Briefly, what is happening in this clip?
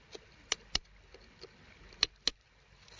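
Sharp clicks and taps of hard stone and tool against stones while a stone is dug out of wet gravel, often in quick runs of two to four.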